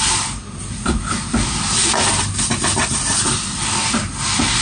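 Hands rolling and setting down balls of bread dough on a floured wooden board: faint rubbing with a few soft taps.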